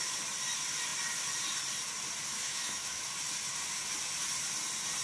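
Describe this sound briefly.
Vertical band saw running and ripping planks lengthwise.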